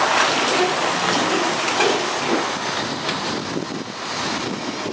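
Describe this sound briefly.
Tractor-trailer reversing slowly over gravel, its diesel engine running with a steady rushing noise.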